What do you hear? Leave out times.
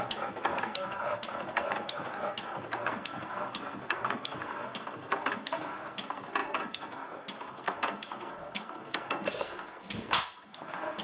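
A 1903 Fairbanks Morse type N hit-and-miss gasoline engine running, with a rapid, even clicking and clatter from its valve gear and moving parts, on its first run after a complete teardown.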